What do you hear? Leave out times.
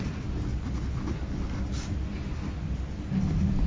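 Ballpoint pen scratching faintly on lined paper as a short line of words is handwritten.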